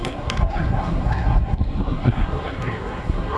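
Voices of players and spectators talking and calling out around an outdoor basketball court, with no one close to the microphone, and a couple of sharp knocks in the first second.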